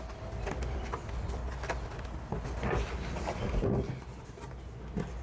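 A snap-on plastic lid fitted with a Dust Deputy cyclone being pried off a 5-gallon plastic bucket: a handful of irregular plastic knocks and clicks, the loudest about three and a half seconds in.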